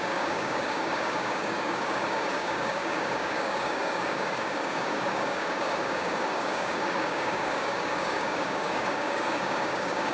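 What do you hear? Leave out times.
Steady, loud rushing noise of water, with no voices.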